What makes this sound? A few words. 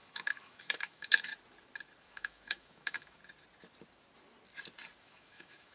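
circuit board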